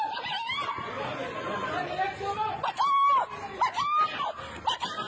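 Raised voices in a heated confrontation: a high-pitched voice shouting in long, strained calls, repeating from about halfway through, over other voices.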